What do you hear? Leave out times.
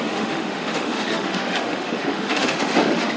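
Traffic noise from riding a motorbike close beside heavy container trucks: a steady rush of wind, tyres and engines.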